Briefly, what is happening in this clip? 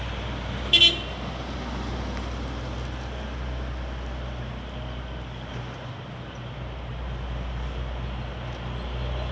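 Heavy truck traffic on a hill road.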